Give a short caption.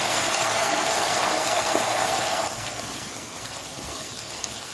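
White wine sizzling and bubbling as it reduces in a hot frying pan of fried chorizo slices and onion, stirred with a silicone spatula.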